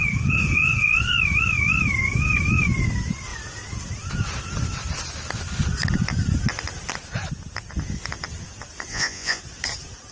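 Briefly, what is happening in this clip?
Gusts of wind buffeting the microphone in a low, uneven rumble.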